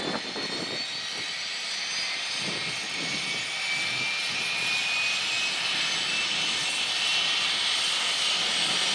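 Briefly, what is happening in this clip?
Cessna Citation business jet's twin turbofan engines whining as it taxis past: a high whine that slowly climbs in pitch and grows louder.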